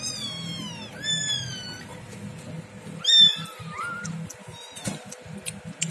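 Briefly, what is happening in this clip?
Several young kittens meowing over and over, high cries that rise and fall in pitch, often overlapping, as they cry to be fed.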